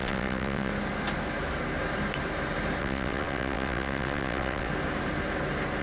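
Steady engine noise of a Case IH CVX tractor and a self-propelled forage harvester driving side by side as the harvester chops standing crop into the tractor's trailer. A single sharp click sounds about two seconds in.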